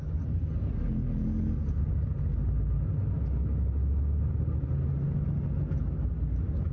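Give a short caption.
Volvo truck's diesel engine and road rumble heard from inside the cab as the truck pulls away and drives on.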